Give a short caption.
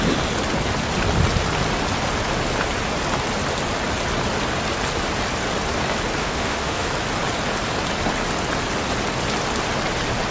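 Steady rain ambience, low in level.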